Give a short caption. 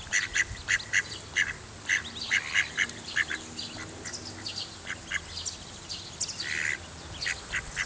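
Mallards calling.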